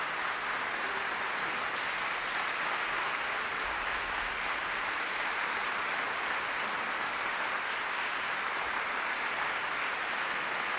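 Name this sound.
applause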